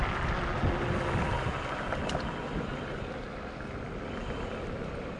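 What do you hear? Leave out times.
Wind rushing over the microphone and tyre noise from a Wolf Warrior dual-motor electric scooter under way, with a faint thin whine from its motors.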